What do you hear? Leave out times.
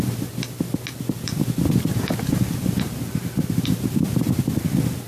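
Handling noise from a Zhu Zhu Pets toy hamster turned over in the hand: scattered faint clicks over low rustling.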